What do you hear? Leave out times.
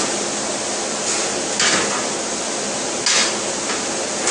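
Galvanized sheet-metal pieces clanking against a bench-top hand brake as they are positioned and worked, while each piece is cross-broken.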